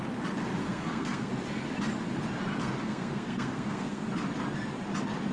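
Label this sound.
freight train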